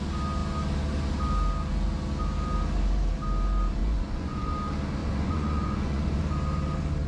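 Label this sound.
reversing alarm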